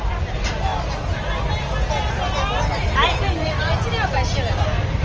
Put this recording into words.
walking in the Traditional markets, Rode NT4+Zoom H4n